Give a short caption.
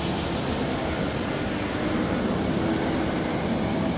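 Motor traffic passing on a city street over a steady hiss.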